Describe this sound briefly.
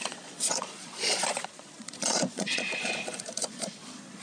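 Metal clinks and scrapes from pliers working a steel roof-hook bracket.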